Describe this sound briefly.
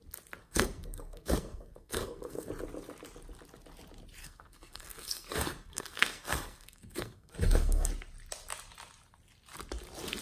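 Hands pressing, squeezing and kneading a large glossy slime studded with foam beads, giving irregular crackling and squishing sounds with a couple of brief quieter pauses.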